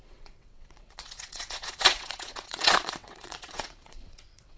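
Foil hockey card pack being torn open, the metallic wrapper crinkling and tearing for a few seconds, strongest in the middle.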